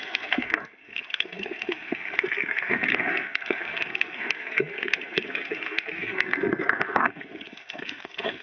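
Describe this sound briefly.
Water gurgling, sloshing and crackling around a camera held underwater while snorkelling.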